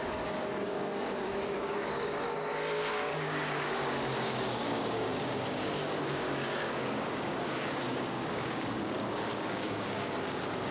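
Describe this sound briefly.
A pack of historic Trans Am V8 pony cars accelerating hard from the green flag, many engines revving up and down over one another.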